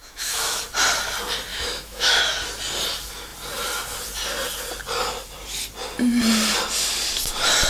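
A person breathing heavily, in noisy breaths about once a second, with a short hummed voice sound about six seconds in and a few sharp clicks near the end.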